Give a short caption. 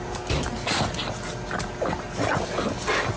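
Pug licking a soft ice-cream-style dog treat out of a small plastic cup: a steady run of quick, wet licks and smacks.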